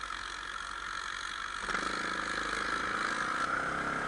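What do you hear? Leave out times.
ATV engine running steadily as the quad rides along.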